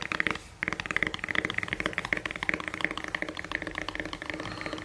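Fingernails tapping fast on a smartphone and its case: a quick run of taps, a short break under a second in, then a steady stream of rapid, light clicks.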